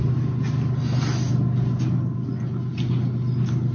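A steady low hum under a few sharp clicks and crackles from snow crab legs being cracked and eaten close to the microphone.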